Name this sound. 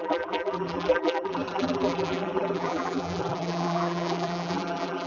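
truck horn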